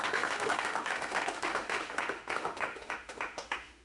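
A small audience clapping after a talk, the applause dying away near the end.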